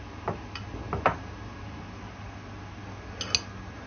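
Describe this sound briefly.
Dishes and utensils being handled.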